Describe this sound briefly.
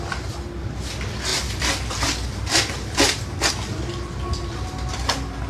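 A knife cutting into a large arapaima, giving a string of irregular crunching, scraping strokes as the blade saws through the fish's hard, heavy scales and skin.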